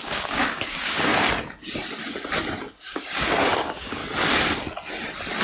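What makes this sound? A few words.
fodder scooping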